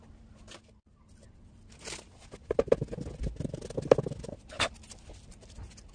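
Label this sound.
tissue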